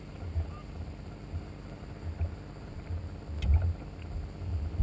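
Jet ski engine running at a low idle, an uneven low rumble, with wind buffeting the microphone and a louder bump near the end.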